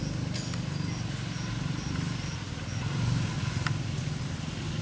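A steady low engine drone, like a motor running nearby, with a few faint short high chirps over it.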